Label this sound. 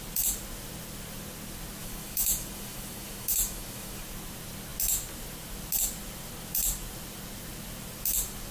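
computer mouse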